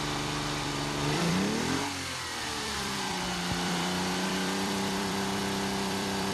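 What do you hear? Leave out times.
A warm 1967 Fiat Dino's 2.0-litre V6 engine runs at idle.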